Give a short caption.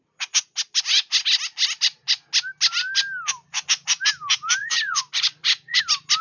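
A group of white-breasted woodswallows calling in fast runs of harsh, squawking notes, with lower whistled notes that rise and fall mixed in.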